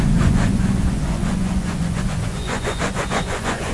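Stylus scribbling back and forth on a touchscreen, quick scratchy strokes several a second, over a low steady hum.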